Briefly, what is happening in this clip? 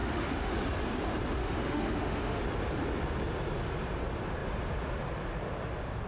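Boeing 747-400F four-engine jet freighter on take-off, its engine noise falling in pitch as it pulls away.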